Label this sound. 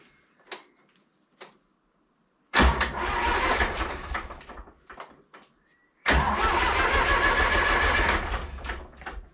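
tractor engine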